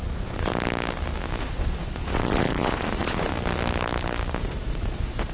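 Steady low hum and hiss from a videotape playback, broken by two short raspy noises, one about half a second in and a longer one from two to four seconds in.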